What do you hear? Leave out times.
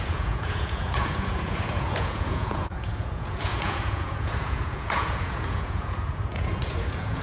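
Badminton rally.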